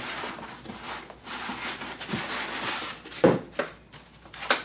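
Cardboard box and foam packing rustling and squeaking as a boxed appliance is lifted out, then a few sharp knocks from about three seconds in.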